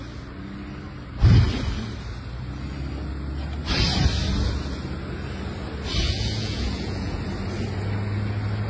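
Overheating electric bike battery pack venting smoke: sudden bursts of hissing about every two to three seconds over a steady low hum.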